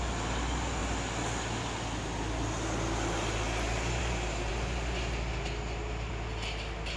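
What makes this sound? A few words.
truck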